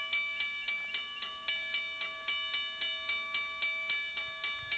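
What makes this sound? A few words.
freight train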